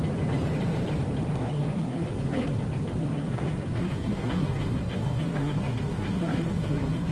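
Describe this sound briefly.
Antique French Vincenti 8-day cartel wall clock's movement ticking faintly and steadily.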